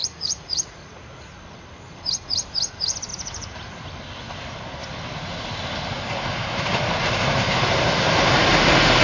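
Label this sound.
passenger train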